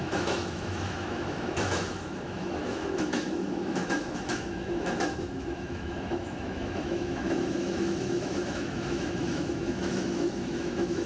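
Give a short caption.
Passenger train running along the track: a steady rumble with irregular clicks from the wheels over the rails and a faint steady high whine.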